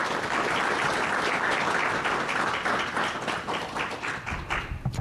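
Audience applauding a speaker as she comes to the podium: many people clapping together, tapering off about five seconds in.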